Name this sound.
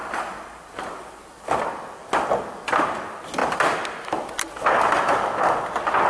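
thuds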